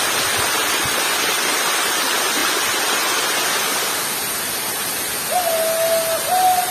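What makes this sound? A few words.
rain and waterfall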